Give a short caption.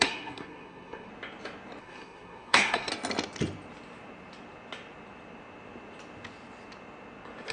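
Small metal parts and pliers clicking and clinking against the hand truck's axle and wheel hub as a washer and cotter pin are fitted: a few separate sharp clicks.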